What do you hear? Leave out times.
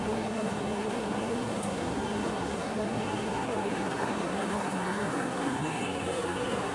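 Bobcat T590 tracked skid steer's turbocharged Kubota V2607 four-cylinder diesel running steadily as the machine drives across gravel.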